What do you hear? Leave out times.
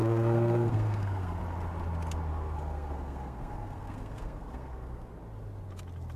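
Vauxhall X30XE 3.0 V6 24-valve engine with a 2.5-inch exhaust, revving hard under acceleration.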